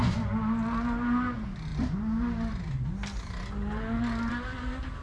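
A car engine held at steady high revs, loud, its pitch dipping briefly and recovering twice, about two and three seconds in.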